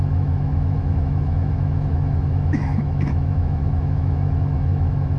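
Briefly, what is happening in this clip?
VAZ 2105 rally car's four-cylinder engine idling steadily while waiting at the stage start.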